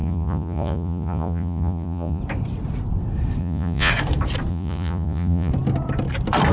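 Knocks and thuds on the metal floor of a small jon boat as a big catfish is set down and handled, loudest as a cluster of heavy thuds near the end.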